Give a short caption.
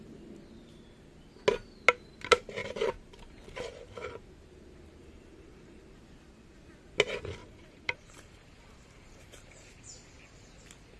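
A ladle knocking and scraping against a pot and a plate as thick stewed meat is scooped out and piled onto the plate, in three short clusters of clatters. Faint insects and birds sound in the background.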